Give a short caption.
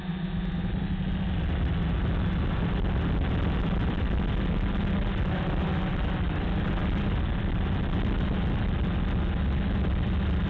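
Gaui 330XS electric quadcopter's motors and propellers buzzing loudly and steadily, heard from the camera on board in flight. The pitch of the hum steps up and down slightly as the throttle changes.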